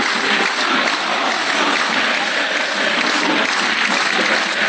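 Football stadium crowd applauding, a dense spread of many handclaps.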